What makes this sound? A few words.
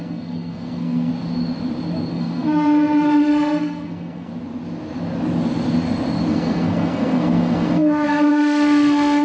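freight train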